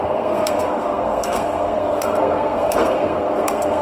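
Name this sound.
scissors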